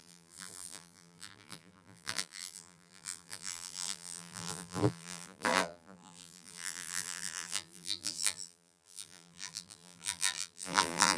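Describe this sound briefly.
Irregular metallic clicks, clinks and taps as motorcycle parts and hand tools are handled and fitted during assembly, with quiet gaps between them.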